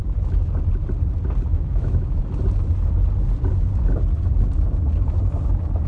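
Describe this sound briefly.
Car driving on a gravel road, heard from inside the cabin.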